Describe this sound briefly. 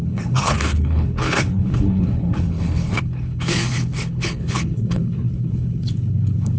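Crisp fried pork rind (chicharron) being bitten and chewed close to the microphone: loud crackling crunches in bursts.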